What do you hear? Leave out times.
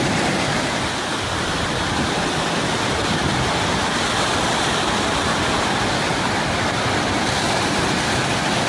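Ocean surf breaking and washing ashore.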